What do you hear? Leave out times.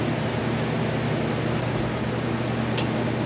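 Steady machine hum and hiss, even throughout, with a few faint metallic clicks of a wrench working on the engine's exposed rocker arms.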